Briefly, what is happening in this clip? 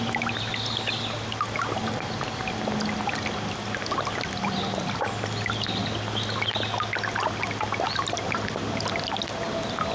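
Water trickling and splashing at the surface.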